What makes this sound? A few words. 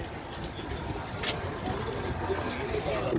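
car door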